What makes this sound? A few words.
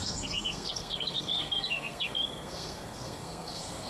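bird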